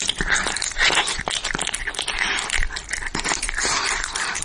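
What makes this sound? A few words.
cat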